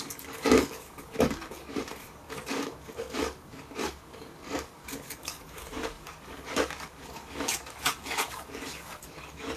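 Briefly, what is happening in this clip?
Close-up mouth sounds of refrozen shaved ice being bitten and chewed: a steady run of short, crisp crunches.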